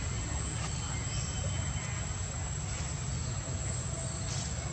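Insects droning steadily as a thin, unbroken high tone over a low outdoor rumble.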